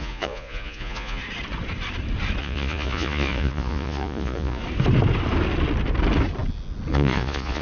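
Mountain bike descending a dirt forest trail: a steady rush of tyre and wind noise, with knocks from the bike over bumps about four and a half and seven seconds in.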